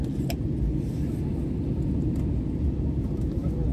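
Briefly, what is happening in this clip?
Cabin noise of an Airbus A320 on descent: a steady, loud, low rumble of engines and airflow heard from inside the cabin.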